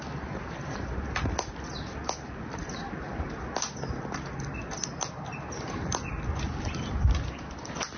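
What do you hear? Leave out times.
Sulphur-crested cockatoo cracking and husking seed with its beak.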